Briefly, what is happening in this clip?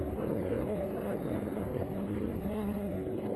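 Wind rushing over an action camera's microphone in flight on a tandem paraglider.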